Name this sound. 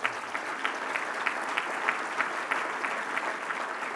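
audience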